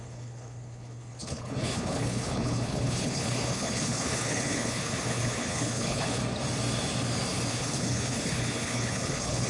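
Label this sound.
steam iron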